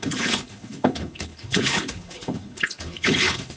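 Empty quart glass canning jars set down one after another on the counter, clinking and knocking against the surface and each other several times.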